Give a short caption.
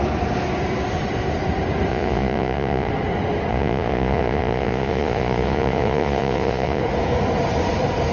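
E7 series Shinkansen pulling out of the station and accelerating, its traction motors' whine rising slowly in pitch over the steady noise of the cars rolling past.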